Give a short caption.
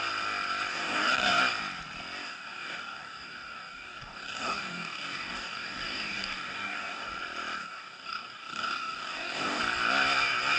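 Kawasaki KX250F's single-cylinder four-stroke engine revving up and backing off as the dirt bike is ridden around a motocross track, with four strong surges in revs and smaller ones between.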